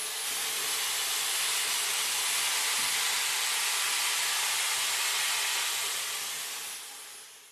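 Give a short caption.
Dyson cordless stick vacuum running steadily with a crevice tool, sucking dried dust out of a window track.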